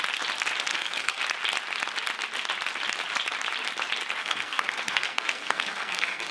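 Audience applauding: many people clapping steadily, dying away at the very end.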